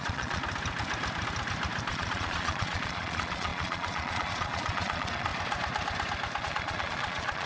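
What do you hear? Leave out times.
Quick G1000 two-wheel hand tractor's Yanmar single-cylinder diesel engine running steadily under working load as it drives its cage wheels through a flooded rice paddy, with a fast, even beat.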